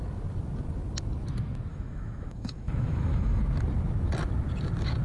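Low, steady background rumble, louder from about three seconds in, with a handful of light clicks as vacuum hoses and electrical connectors are pushed back onto the EVAP canister.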